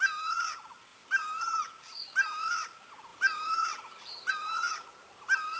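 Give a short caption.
Great barbet calling.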